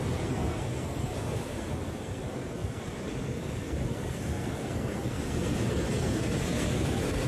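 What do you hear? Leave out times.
Sea surf breaking and washing against shoreline rocks, with wind buffeting the microphone.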